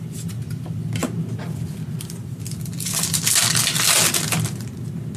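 Foil wrapper of an NBA Hoops trading-card pack being torn open and crinkled, a second-and-a-half burst of crackling about three seconds in with two sharp peaks. Before it, light clicks of cards being handled.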